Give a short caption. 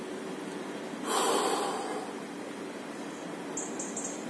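A man's slow, deep breathing while sitting in cold water.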